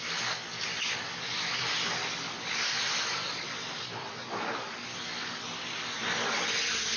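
Steady hiss that swells and fades every second or two, with one sharp click about a second in.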